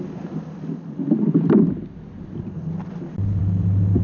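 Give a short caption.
Hooked barracuda splashing at the surface beside a kayak.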